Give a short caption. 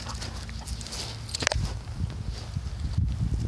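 Dog whining.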